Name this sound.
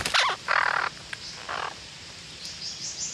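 parakeet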